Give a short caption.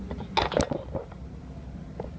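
About ten sharp clicks and taps from handling an action camera's side mount and case on a motorcycle helmet.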